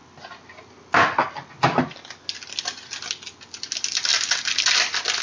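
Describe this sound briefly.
Trading card packs being opened and handled: foil wrappers crinkling and tearing.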